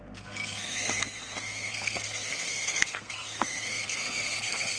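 Electric RC motor and gear drive of a LEGO Technic mini buggy whining at high speed. It starts about half a second in with a rising pitch, drops briefly a little past the middle, then rises again as the buggy accelerates. Scattered ticks run through the whine.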